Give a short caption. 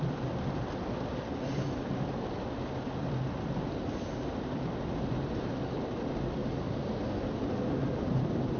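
Rain falling while a freight train of autorack cars rolls by with a steady low rumble.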